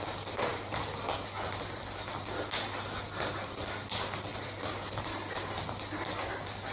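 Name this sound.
chairs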